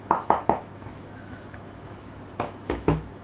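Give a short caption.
Gloved hands handling the cardboard packaging of a Blu-ray box set: a brief sliding rustle.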